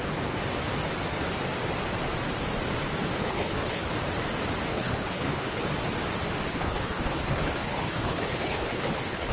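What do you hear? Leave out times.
River water rushing over rocks, a steady, even rush with no let-up.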